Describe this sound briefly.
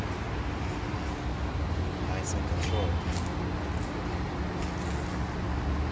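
Steady low rumble of city street traffic with a constant hum running beneath it.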